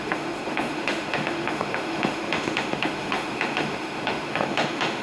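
Chalk on a blackboard while words are written: a quick, irregular run of faint clicks and taps, about three or four a second.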